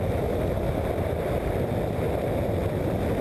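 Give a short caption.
A microlight trike's engine and pusher propeller running steadily in cruise, mixed with the rush of airflow in flight.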